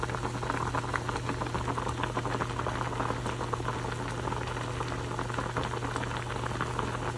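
Liquid boiling in a pot: a dense, steady bubbling crackle over a low hum, which cuts off abruptly near the end.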